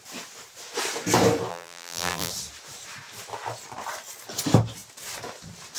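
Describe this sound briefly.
Clear packing tape pulled off a handheld tape dispenser in several loud rips, mixed with the rustle and crinkle of bubble wrap being handled and folded around a box.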